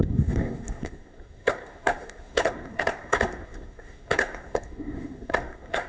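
Rustling steps through dry leaf litter, then a paintball marker firing about ten sharp shots, some singly and some in quick pairs, at an irregular pace.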